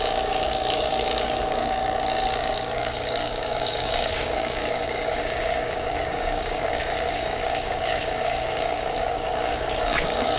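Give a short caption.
Small electric A/C vacuum pump running steadily with an even hum, pulling a vacuum on the refrigerant recovery hoses and tank.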